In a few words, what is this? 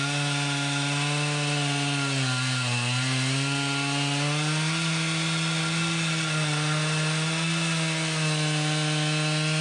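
chainsaw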